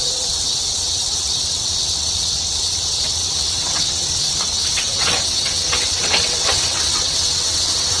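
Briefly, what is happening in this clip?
Steady outdoor background.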